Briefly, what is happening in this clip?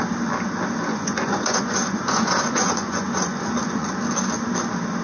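Small metal parts and tools being handled during hand assembly: scattered clicks and knocks.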